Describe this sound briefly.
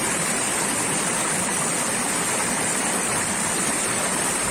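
Shallow mountain stream rushing over rocks.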